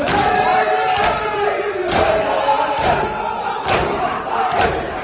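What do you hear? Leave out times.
Matam.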